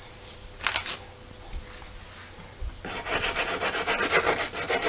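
A stiff-bristled brush scrubbing a printed circuit board with fast back-and-forth strokes, cleaning dirt left by an insect around a burnt Zener diode. After one short brush stroke, the steady scrubbing starts about three seconds in.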